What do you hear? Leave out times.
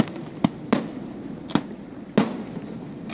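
Aerial firework shells bursting in a display.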